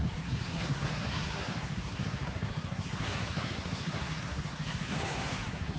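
Boat engine running steadily with a low, rapid, even putter, over a hiss of washing water that swells a couple of times.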